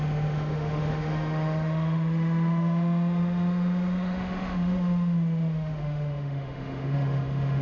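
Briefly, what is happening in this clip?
Race car engine heard from inside the cockpit, running hard at high revs.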